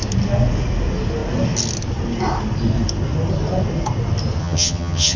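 Thread tap being turned by hand in a stripped bolt hole of an engine cylinder head, cutting a new oversize thread: short, scratchy metallic clicks, a few spread out, then several in quick succession near the end.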